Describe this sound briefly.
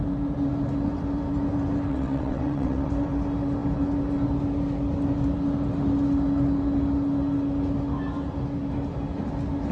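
Automated airport people-mover train running, heard from inside the car: a continuous rolling rumble under a steady drive hum.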